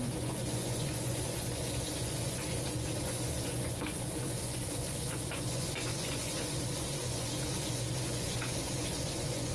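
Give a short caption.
Crab pieces frying in oil in a wok: a steady sizzle with scattered small pops and crackles, over a low steady hum.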